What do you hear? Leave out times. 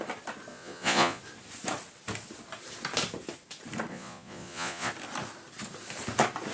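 Irregular clicks, taps and knocks of an upright vacuum cleaner's plastic parts being handled, with the motor off.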